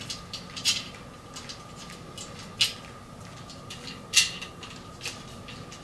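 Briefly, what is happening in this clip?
Irregular small metallic clicks and taps as wing nuts are turned off the studs of a black metal light-fixture crown by hand.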